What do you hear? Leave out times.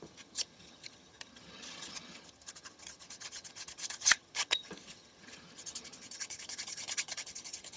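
Hand sanding of an Orlik 153 petrol lighter's metal parts with a grey abrasive stick: runs of quick, scratchy rubbing strokes broken by short pauses, with a few sharp clicks.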